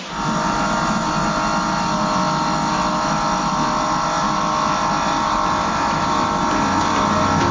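Whirlpool WSIP 4O33 PFE built-in dishwasher running with a steady electric hum.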